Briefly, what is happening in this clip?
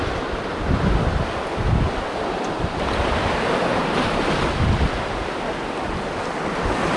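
Ocean surf washing onto the beach, with wind buffeting the microphone in uneven gusts.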